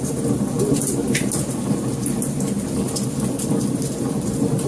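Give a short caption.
Wood logs burning in a fireplace.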